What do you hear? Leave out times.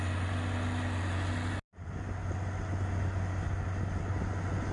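Amphibex amphibious icebreaker's engine running steadily with a low drone.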